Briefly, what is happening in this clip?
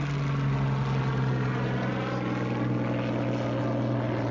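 Spitfire LF Mk.Vb's Rolls-Royce Merlin V12 engine and propeller droning loudly as the aircraft passes close overhead.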